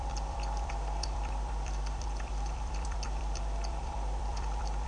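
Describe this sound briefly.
Beavers chewing dry corn and seed feed: many small, irregular crunching clicks over a steady low electrical hum.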